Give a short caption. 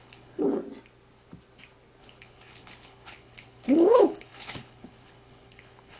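Golden retriever puppies play-fighting.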